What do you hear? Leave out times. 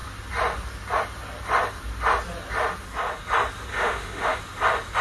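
DCC sound decoder in a Bachmann Baldwin 009 model locomotive playing the recorded steam exhaust chuffs of the Ffestiniog Railway's 'Prince', as the model runs along the track.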